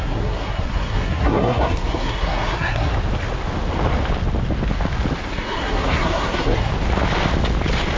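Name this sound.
skiing wind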